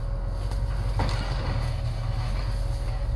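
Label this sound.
jeep engine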